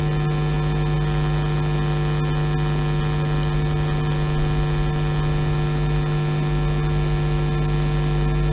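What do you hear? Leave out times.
Steady electrical mains hum: a low, unchanging buzz with many evenly spaced overtones, carried on the broadcast audio line in place of any track sound.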